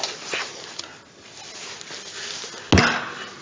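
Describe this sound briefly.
Knocks, scrapes and clatter of someone climbing a ladder up into a roof space.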